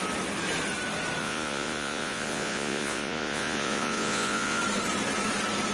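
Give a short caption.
Hurricane-force wind and driving rain roaring steadily, with a thin high whistle from the wind that wavers up and down in pitch.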